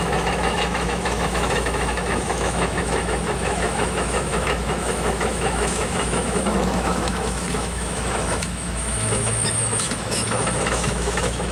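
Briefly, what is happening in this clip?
Electric motors of a HUINA 580 metal RC excavator whirring steadily.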